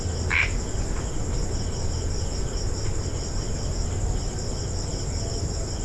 Cox's Bazar, Bangladesh - A house courtyard in the evening near sea beach
This recording was made at the courtyard of a friend's house in Cox's bazar. The house is located quite close to the sea. You hear it's constant roar at the background all the time. There was almost no wind in that evening. You hear the crickets and just one frog making calls.
কক্সবাজার জেলা, চট্টগ্রাম বিভাগ, বাংলাদেশ